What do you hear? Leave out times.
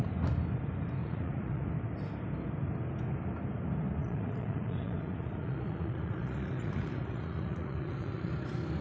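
Steady road and engine rumble of a car driving through city traffic, heard from inside the cabin.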